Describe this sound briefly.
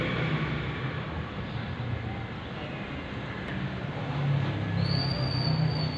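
A motor vehicle passing in the street.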